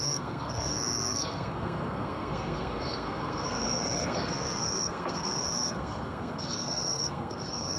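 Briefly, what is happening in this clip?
A small cricket chirping, raising its wings and rubbing them together.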